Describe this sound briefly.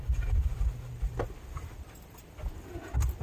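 Close handling noises right by the microphone: rubbing and a low rumble with scattered small clicks and taps.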